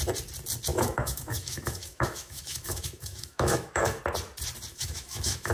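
Stone pestle (tejolote) grinding and crushing seeds, garlic and salt with a little water in a volcanic-stone molcajete: gritty stone-on-stone scraping strokes at an irregular pace.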